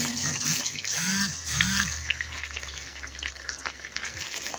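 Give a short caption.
Thin plastic bag crinkling and rustling as chicken pieces are tossed in flour, over a steady low hum and a hiss.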